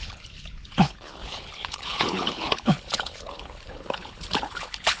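Water sloshing and splashing with scattered sharp knocks, as someone wades in a shallow pool handling a woven basket and a metal basin. Two short sounds that drop in pitch come about a second and three seconds in.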